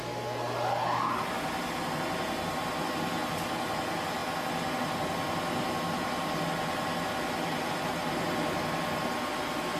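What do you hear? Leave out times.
Belt-driven metal shaper started up in a line-shaft shop.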